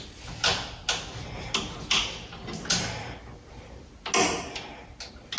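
Irregular sharp metallic clicks and taps from hands working at the lower front edge of a stainless-steel convection oven, about seven in all, the loudest two in the second half.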